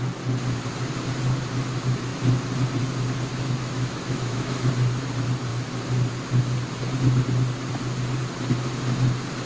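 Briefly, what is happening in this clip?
Ship's engine-room supply ventilation and machinery running, a loud steady low hum that wavers slightly throughout.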